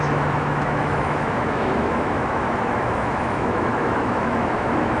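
Steady low rumble of outdoor background noise, like a distant engine, with a low hum that fades out about one and a half seconds in.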